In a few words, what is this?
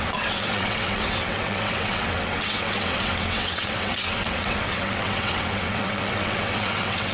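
plastic bag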